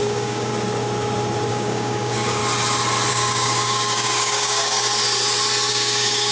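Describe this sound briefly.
Rockwell Model 20 bandsaw switched on.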